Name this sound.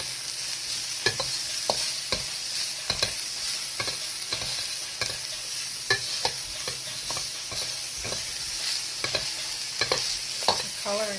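frying food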